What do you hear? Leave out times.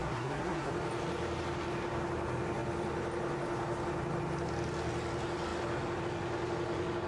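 Metal lathe running.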